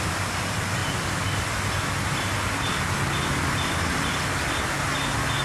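An insect, cricket-like, chirping in short high notes about twice a second, starting about half a second in, over a steady outdoor hiss.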